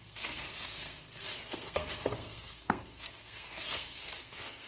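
Thin clear plastic bags crinkling and rustling as a pair of shoes is pulled out of them, with a few light knocks near the middle.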